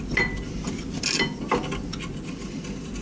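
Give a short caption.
Scattered metallic clinks and knocks of rear disc-brake parts (rotor, caliper, hardware) being handled and fitted by hand.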